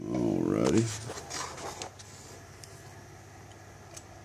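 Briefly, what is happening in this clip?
A few sharp clicks and some light clatter.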